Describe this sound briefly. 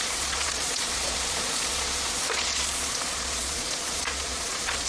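Battered quail-egg skewers deep-frying in a small pan of oil: a steady sizzle with scattered crackles.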